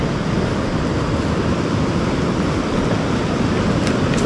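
Whitewater rapids rushing steadily, with a few faint ticks about four seconds in.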